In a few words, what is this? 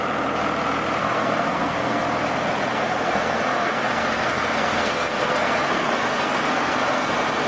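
tractor engine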